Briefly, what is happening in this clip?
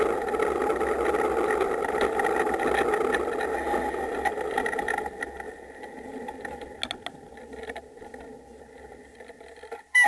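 Onboard sound of an engineless soapbox car rolling fast down an asphalt street.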